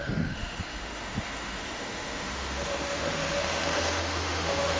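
A motor engine running steadily with a low hum, growing louder about halfway through, with a faint whine over it.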